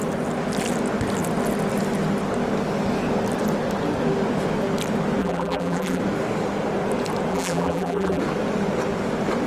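Close-miked eating by hand: chewing with wet mouth clicks and fingers squishing rice and snail curry, with scattered short clicks, the sharpest a little before the end. A steady low hum runs underneath.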